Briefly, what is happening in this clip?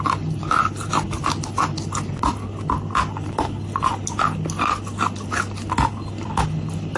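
Close-up crunching and chewing of a lump of chalk.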